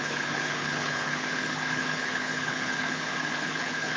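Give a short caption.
Countertop blender running steadily while it blends a runny cake batter, its motor giving a constant whir with a steady high whine.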